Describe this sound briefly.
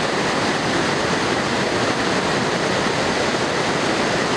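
Fast mountain river rushing steadily through white-water rapids over rocks.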